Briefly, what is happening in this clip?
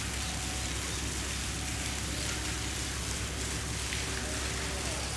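Steady rushing water with no breaks, with faint distant voices now and then.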